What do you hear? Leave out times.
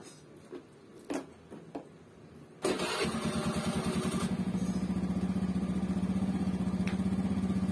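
Scattered metal clinks of hand tools.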